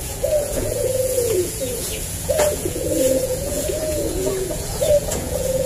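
A bird cooing in repeated low, warbling phrases, one after another.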